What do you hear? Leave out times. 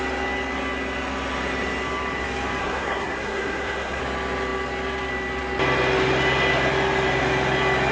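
Case IH Maxxum 140's six-cylinder diesel engine running steadily under load while pulling a drag harrow, with a steady whine over the engine note.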